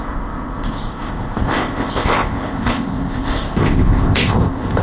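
Rummaging through a plastic box of tools and parts: an irregular string of sharp knocks, clicks and clatters as items are moved about, starting about a second in.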